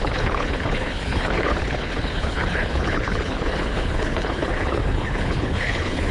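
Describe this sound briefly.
Mountain bike riding fast down a dirt trail: wind rushing on the bike-mounted camera's microphone and tyres rolling over dirt.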